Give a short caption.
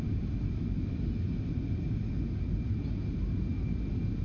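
Cabin noise inside an Airbus A320 descending to land: a steady low rumble of the turbofan engines and airflow, with a thin high whine held at one pitch over it.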